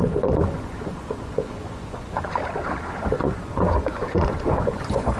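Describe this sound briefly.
Kayak being paddled: irregular paddle strokes splashing in the water.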